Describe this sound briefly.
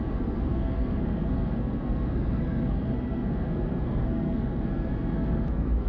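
Flight Design CTLS light aircraft in flight, its Rotax 912 ULS engine and propeller running at a steady, unchanging pitch, heard from inside the cockpit.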